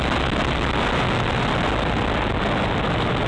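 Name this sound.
model airplane engine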